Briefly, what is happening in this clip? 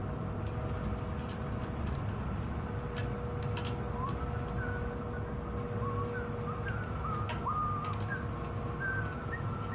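Sharp clicks of small metal carburetor parts and bolts being handled and threaded by hand, over a steady hum.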